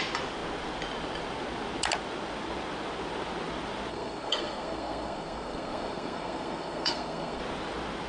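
A spoon clinking against a ceramic bowl a few times, each a short clink with a brief high ring. A sharp double knock about one and a half seconds in is the loudest sound.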